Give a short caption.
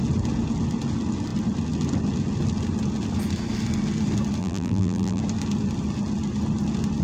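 Steady drone of a car driving on a wet road, heard from inside the cabin: an even engine hum under the hiss of the tyres.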